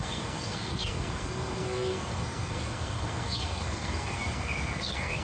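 Small birds chirping with short, quick calls, more frequent in the second half, over a steady low background rumble of outdoor noise.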